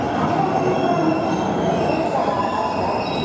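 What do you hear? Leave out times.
Electric commuter train running at the platform, a loud steady rumble with high squealing tones from the wheels on the rails.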